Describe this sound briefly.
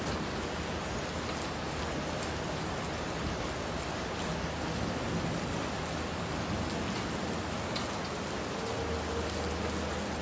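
Steady rain falling, with fine scattered drop taps throughout.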